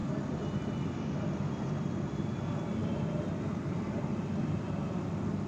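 Steady low rumble of background noise, even throughout with no distinct events.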